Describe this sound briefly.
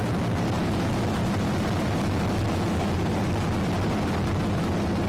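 A band of large metal-shelled drums beaten with sticks, played together so loud that the recording overloads into a dense, distorted, continuous din.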